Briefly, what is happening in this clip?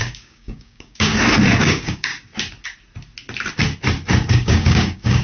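Scissors cutting through the packing tape on a cardboard box, with scraping and crackling of tape and cardboard.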